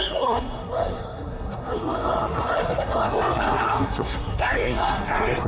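Football players shouting and calling to each other on the pitch, several voices overlapping, with a few sharp thuds of the ball being kicked.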